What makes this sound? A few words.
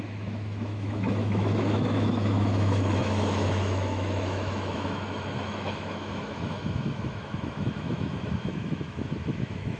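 track motor car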